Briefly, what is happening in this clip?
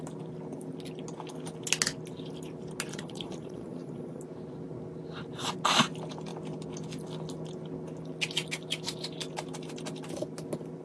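A person eating crunchy food close to the microphone: scattered bites, crunches and chewing with small clicks.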